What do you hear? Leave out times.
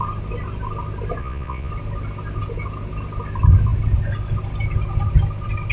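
Recovery vehicle's engine running steadily with a low hum while it works the boom winch lifting a truck up a slope.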